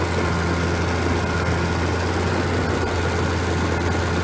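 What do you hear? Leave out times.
David Brown 50 crawler's six-cylinder diesel engine running steadily under load while pulling a four-furrow plough.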